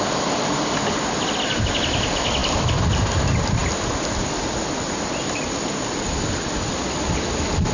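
Steady high-pitched insect drone, with a few low thumps about three seconds in and a short, sharp knock near the end.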